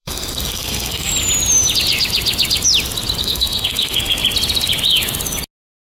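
Small songbirds singing outdoors: rapid high trills and chirps with a couple of quick downward whistles, over a steady background hiss, cut off abruptly near the end.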